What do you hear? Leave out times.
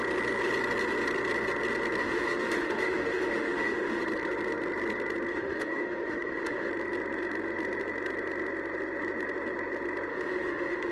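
Honda CL175 motorcycle's small parallel-twin engine running, with a steady high whine over it.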